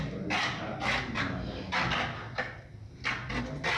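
Trowel scraping and spreading wet mortar across the ribbed back of a large ceramic tile, a series of short, irregular scrapes about two a second.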